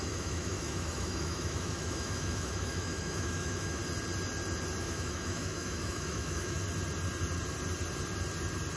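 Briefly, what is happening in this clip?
Blackburn Buccaneer's twin Rolls-Royce Spey jet engines running steadily at low power: a constant rumble with a steady high whine over it.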